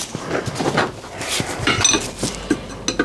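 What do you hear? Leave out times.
Steel and cast iron parts of a Stuart steam engine clinking and scraping as the crank and eccentric are worked loose inside the crankcase.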